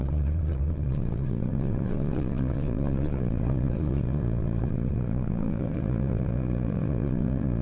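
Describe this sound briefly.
Off-road vehicle's engine running steadily as it drives a sandy desert trail, with a continuous low rumble.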